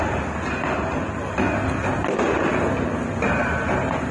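Aerial fireworks going off: a few pops, with one loud bang a bit over two seconds in.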